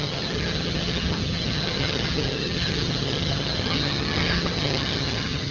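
Pacific National intermodal freight train's container wagons rolling past at speed: a dense, continuous rumble and rattle of steel wheels on the rails. It begins to ease at the very end as the last wagons go by.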